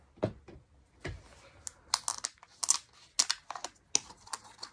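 Small plastic deli cups of feeder mealworms being handled, with a snap-on lid worked open: a few scattered plastic clicks, then a quick run of sharp clicks and crackles that stops near the end.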